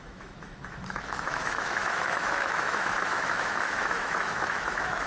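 Audience applauding: many hands clapping together, building up about a second in, then holding steady and easing off near the end.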